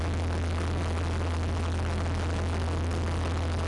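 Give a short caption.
Aircraft engine drone heard from inside the cabin: a loud, steady, deep hum with a constant hiss above it.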